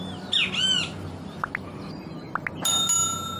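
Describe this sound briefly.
Great kiskadee (bem-te-vi) calling.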